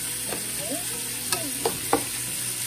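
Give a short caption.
Thinly sliced ribeye steak with onions and mushrooms sizzling steadily in a large black pan while a black spatula stirs it. Many short, sharp knocks and scrapes of the spatula against the pan come through the sizzle.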